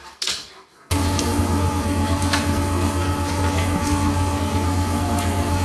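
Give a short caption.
A dog barking: about a dozen single barks at uneven gaps.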